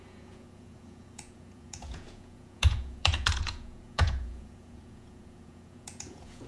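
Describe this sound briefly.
Typing on a computer keyboard with mouse clicks: a few scattered clicks.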